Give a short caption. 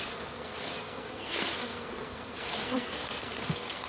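Honeybees buzzing around a hive in a steady, continuous hum, with several sharp knocks and clicks scattered through it and a few short high chirps.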